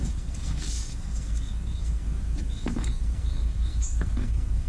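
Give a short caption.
Rapid back-and-forth rubbing strokes on the leather of a knife sheath, as in sanding or burnishing it by hand. The strokes come in long stretches.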